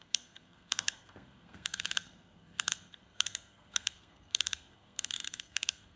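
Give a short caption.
A spring-loaded machined metal mechanism clicking as its central shaft is turned by hand.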